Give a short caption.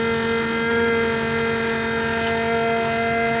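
Small electric motor on a home-built temperature controller running with a steady whine, still switched on because the temperature is below its 65-degree cut-off.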